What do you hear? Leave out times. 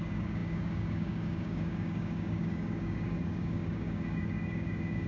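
Helicopter heard from inside the cabin in flight: a steady low drone of rotor and engine, with a few faint, steady higher tones over it.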